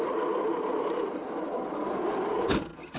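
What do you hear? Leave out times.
Electric motor and gearbox of an Axial SCX10 II 1/10-scale RC crawler whining as it crawls, the pitch rising and falling with the throttle.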